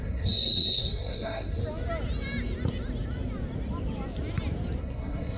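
Referee's whistle blown once, a short shrill blast about half a second in, followed by two sharp thumps of the football being kicked, over distant shouting of players and spectators.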